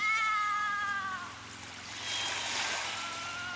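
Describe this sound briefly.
Small wavelets washing up onto a sandy beach in a few gentle swells.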